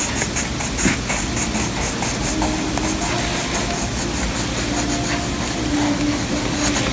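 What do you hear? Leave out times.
Colored pencil lead scratching on paper in quick, repeated back-and-forth strokes, faint, as a small area is filled in with color.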